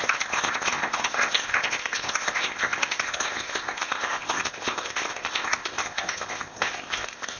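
A crowd of guests applauding, a dense patter of many hand claps that thins out and fades near the end.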